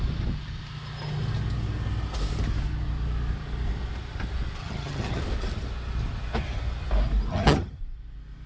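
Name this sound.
scrub brush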